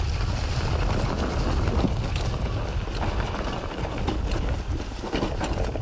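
Wind buffeting the microphone during a fast mountain-bike descent over rough ground, with scattered clicks and knocks from the bike rattling over the bumps.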